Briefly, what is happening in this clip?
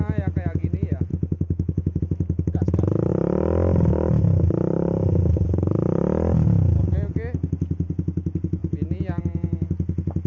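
Honda CB150R StreetFire's single-cylinder four-stroke engine running through a LeoVince aftermarket exhaust, quite loud, idling with an even pulse.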